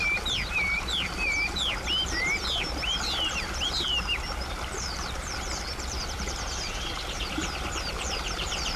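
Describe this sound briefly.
Several songbirds calling over a steady rush of flowing water.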